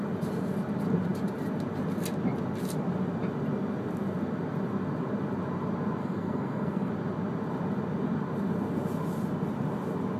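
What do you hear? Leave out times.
Cabin running noise of an E3-series Akita Shinkansen Komachi train: a steady rumble of wheels on rail.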